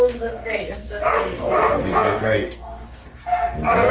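Rhodesian Ridgeback puppy yipping and whining in a string of short calls, with a person talking.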